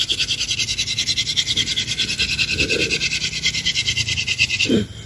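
Wooden hand-drill spindle twirled between the palms, grinding against the hearth board in a fast, even rasping rhythm of about seven strokes a second; it stops suddenly near the end.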